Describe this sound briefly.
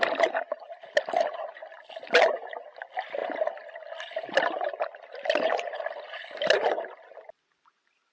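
Sea water sloshing and gurgling around a swimmer's handheld action camera as it dips under the surface.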